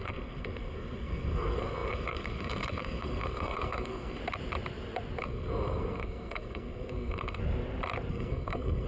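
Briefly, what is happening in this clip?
Bicycle rolling along a paved road shoulder: steady tyre and wind rumble on the camera.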